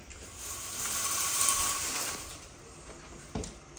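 Venetian blinds being raised by their cord: the slats rattle and rasp for about a second and a half, followed by a single sharp knock near the end.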